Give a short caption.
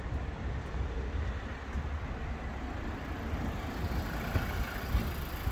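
Wind rumbling on the microphone over road traffic noise.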